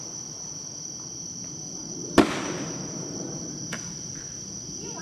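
A 500 g consumer firework cake firing: one loud bang about two and a half seconds in, its report trailing off, and a fainter pop near four seconds. Insects drone steadily and high behind.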